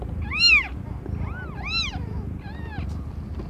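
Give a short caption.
Newborn kittens crying: about seven short, high-pitched mews, each rising and falling in pitch.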